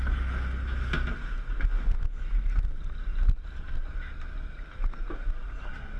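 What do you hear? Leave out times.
A boat engine running steadily.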